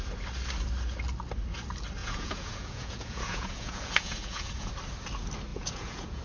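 Soft wet mouth clicks and smacks of a person eating, with one sharper click about four seconds in, over a steady low hum.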